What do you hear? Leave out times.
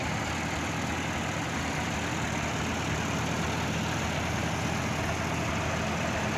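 Vintage International Harvester four-cylinder tractor engine idling steadily.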